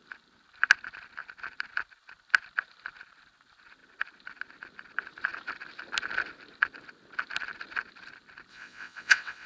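Mountain bike clattering and rattling over a rough, bumpy dirt trail on a fast descent, a dense irregular rattle with several sharper knocks as it hits bumps, picked up by a camera mounted on the rider or bike.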